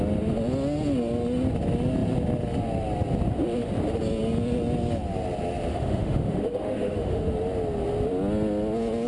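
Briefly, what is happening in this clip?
1989 Honda CR250R's 250 cc single-cylinder two-stroke engine being ridden hard on a motocross track, revving up through the gears and falling off on shifts and off-throttle over and over.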